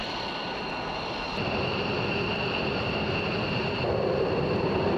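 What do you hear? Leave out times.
Jet noise from F-22 Raptor fighters' Pratt & Whitney F119 turbofan engines.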